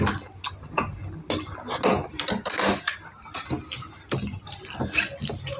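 Eating at a table: irregular wet clicks and smacks of chewing, with light taps of fingers and a spoon on ceramic plates and bowls, a couple of louder clicks about two to three seconds in.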